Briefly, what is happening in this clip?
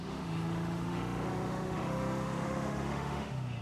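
Motor vehicles passing on a road.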